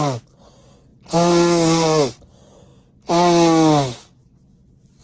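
A person blowing their nose hard three times, about two seconds apart, the first already underway. Each blow is a rush of air with a pitched tone that drops in pitch as it ends.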